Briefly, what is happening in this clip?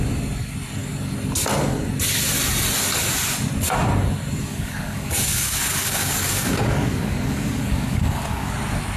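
Pneumatic cardboard slot-cutting machine running through cutting cycles.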